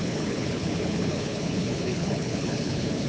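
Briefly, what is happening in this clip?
Steady running noise inside a moving tram, with a constant low hum.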